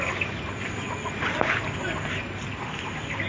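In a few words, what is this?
knock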